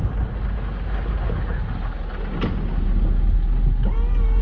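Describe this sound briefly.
Plow truck's engine running under load.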